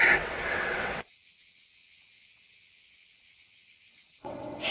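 A steady high-pitched hiss with no low sound under it, after a man's voice finishes a word at the very start.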